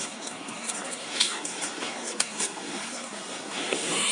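Cloth rubbing and faintly squeaking on a phone's glass screen, with small clicks of the phone being handled on a silicone mat. A soft hiss swells near the end.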